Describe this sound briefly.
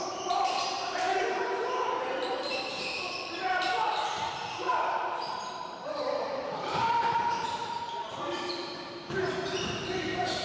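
Voices echoing around a school gym during a basketball game, with a basketball bouncing on the hardwood court.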